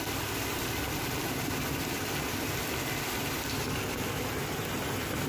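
Red chili masala frying in oil in a clay pot: a steady, even sizzle with no stirring strokes.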